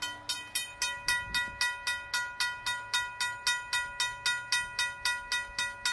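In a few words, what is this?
crossing bell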